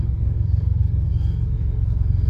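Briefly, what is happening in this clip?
Steady low rumble of an idling truck engine, with faint light scrapes of a spoon in a tin can.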